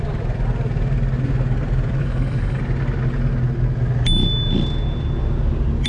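A bicycle bell rung twice in the second half, a little under two seconds apart, each a sharp strike followed by a clear ringing tone that fades. Underneath, the low steady rumble of a car engine running close by.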